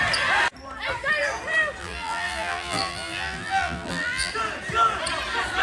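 Basketball bouncing on a gym floor, a few sharp bounces, with players and spectators shouting in the hall. The sound drops out abruptly just under a second in, then resumes.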